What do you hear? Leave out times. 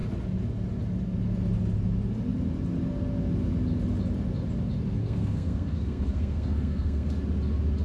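Cabin noise of a moving Transjakarta city bus: a steady engine hum with road noise underneath.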